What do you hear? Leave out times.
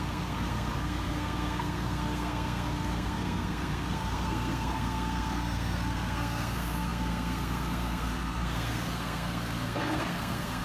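Volvo EC55D mini excavator's diesel engine running steadily while its hydraulics move the boom and arm.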